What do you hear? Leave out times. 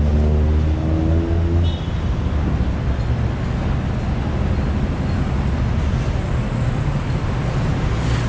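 Road traffic: a steady rumble of passing vehicles.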